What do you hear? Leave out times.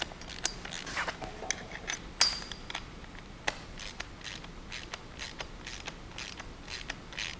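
Ratcheting wrench clicking faintly in short, irregular runs while tightening nylock nuts onto the ladder bracket bolts.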